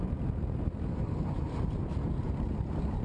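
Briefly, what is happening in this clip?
Go-kart engine running hard from the driver's seat, its pitch rising and falling again and again as the kart brakes and accelerates through the corners, over a steady low rumble.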